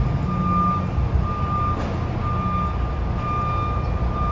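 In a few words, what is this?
reversing alarm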